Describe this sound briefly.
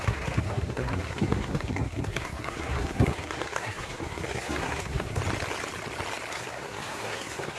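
Rain and floodwater making a steady wash of noise.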